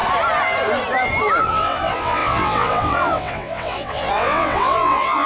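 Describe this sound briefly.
A crowd of children shouting and cheering, many high voices overlapping.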